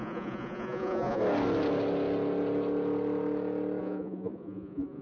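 Chevrolet Camaro SS V8 with dual exhaust driving past. The exhaust note drops in pitch as the car passes, about one and a half seconds in, where it is loudest, then holds at the lower pitch and fades.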